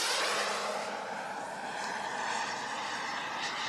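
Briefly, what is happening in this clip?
The 14 kg-thrust Kingtech turbine of a radio-controlled Predator jet running at speed as the model flies past overhead. Its whine and jet rush swell and fade with a sweeping, phasing sound.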